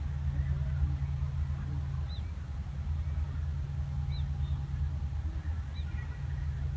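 A steady low wind rumble on the microphone, with a bird giving about five short, high chirps, each falling in pitch, a second or two apart.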